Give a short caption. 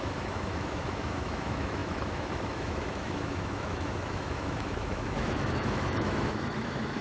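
Rheem central air-conditioning condenser unit running: the outdoor fan and Copeland Scroll compressor make a steady hum and whoosh.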